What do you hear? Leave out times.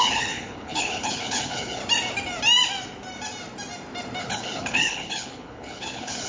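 Squeaky dog toy squeaked over and over as a Labrador puppy chews it.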